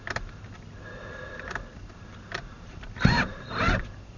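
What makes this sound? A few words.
drill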